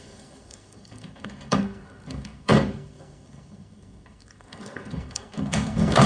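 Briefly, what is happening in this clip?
Pliers and fingers working wire spade connectors and wiring inside a microwave oven's casing: scattered small clicks, taps and knocks of metal and plastic.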